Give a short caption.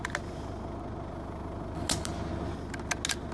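Steady electrical hum from a night-vision rifle-scope camera's recording, broken by sharp clicks that come in quick clusters of two to five.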